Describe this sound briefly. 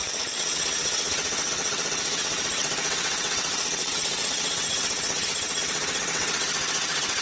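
Electric jackhammer pounding and breaking up a concrete slab in a continuous rapid hammering.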